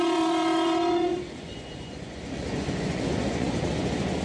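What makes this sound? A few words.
locomotive horn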